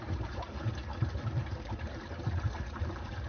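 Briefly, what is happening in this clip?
Glacial snowmelt stream running unseen beneath a boulder field, heard through a gap between the rocks: a steady rush of water with an uneven low rumble underneath.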